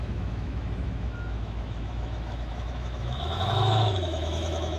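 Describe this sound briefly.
Classic and custom cars driving slowly past one after another, their engines running steadily.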